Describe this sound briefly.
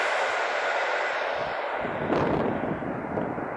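A train passing the platform at speed.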